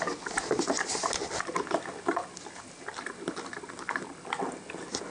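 Alaskan malamute chewing a small dog treat: irregular soft crunches and wet mouth clicks.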